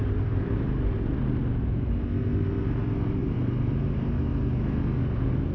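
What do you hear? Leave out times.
Yamaha Ténéré 700 parallel-twin engine running on a dirt trail under changing throttle, its note rising and falling with speed and gear changes. Heard from the rider's helmet camera, with wind and tyre noise under it.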